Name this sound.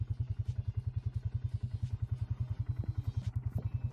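engine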